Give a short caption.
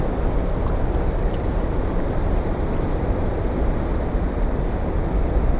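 Steady rushing of heavy water released through a dam, churning in the tailwater. The noise is even, with no breaks.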